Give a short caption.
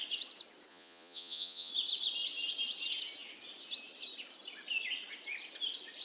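A dense chorus of many birds chirping and calling, overlapping chirps and trills that swell and fade in waves.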